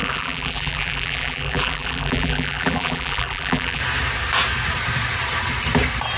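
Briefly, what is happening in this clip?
Zucchini sautéing in a frying pan with tomato and onion, sizzling, with a spoon scraping and knocking against the pan as it is stirred.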